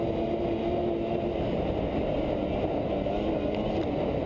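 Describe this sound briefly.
Polaris 550 two-stroke snowmobile engine running steadily at trail speed, heard on board the sled, its pitch dipping and rising slightly with the throttle a few times.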